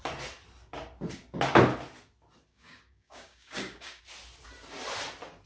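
A fold-down wooden wall table is lowered onto its legs: a string of wooden knocks and thumps, the loudest about one and a half seconds in. Near the end come softer shuffling sounds as padded speaker bags are handled and set on it.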